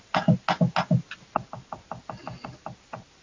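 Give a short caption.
Computer mouse clicking, after a near-silent start.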